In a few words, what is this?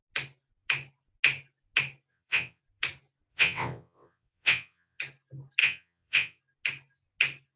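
tongue click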